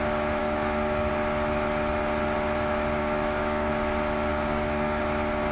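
Steady background hum made of several fixed tones over an even hiss, unchanging throughout: the noisy sound of the recording, which the uploader apologises for.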